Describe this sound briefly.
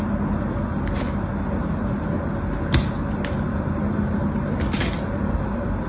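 A metal blade shaving long curls off a bar of soap: a steady soft scraping broken by scattered sharp clicks.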